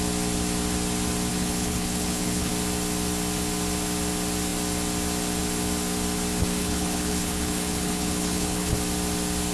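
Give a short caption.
Steady electrical mains hum in the sewer inspection camera's audio, a stack of even tones with a faint hiss, broken by a dozen or so faint, short clicks scattered through.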